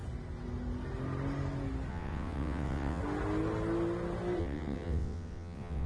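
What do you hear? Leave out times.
Porsche 911 Turbo S twin-turbo flat-six, heard from inside the cabin, pulling hard.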